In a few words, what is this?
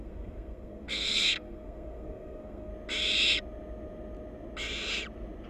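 barn owl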